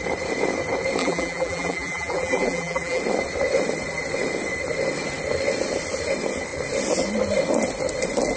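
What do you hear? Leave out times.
Hand-turned stone quern grinding rice into flour: the heavy upper millstone is rotated steadily on the lower one, giving a continuous gritty grinding of stone on stone and grain.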